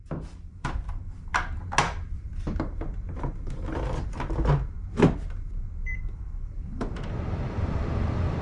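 Panasonic nanoe humidifying air purifier: plastic clicks and knocks as its water-tank drawer is handled, a short beep as it is switched on, then its fan running with a steady whoosh.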